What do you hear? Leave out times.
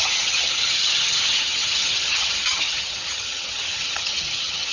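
Chopped onion, tomato and peppers sizzling in hot cooking oil in a metal pot.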